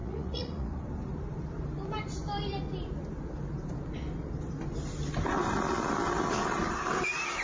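Toilet clogged with toilet paper being flushed: a rushing, churning water sound starting about four and a half seconds in, after faint voices over a steady hum.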